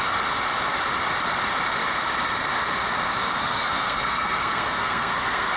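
Mountain stream rushing over a small rocky cascade into a pool: a steady rush of water.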